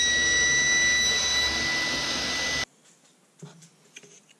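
Table saw running steadily with a motor whine, which stops suddenly about three seconds in. Afterwards there are only faint clicks and taps of small cut wood pieces being handled.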